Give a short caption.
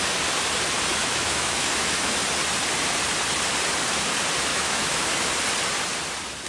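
A small waterfall's falling water makes a steady rushing hiss that grows slightly louder.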